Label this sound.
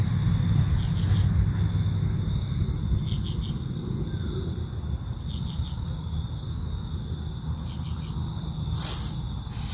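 outdoor ambience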